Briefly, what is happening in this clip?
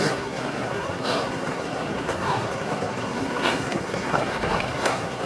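Water splashing and sloshing as a swimmer strokes through a river with her head above the surface.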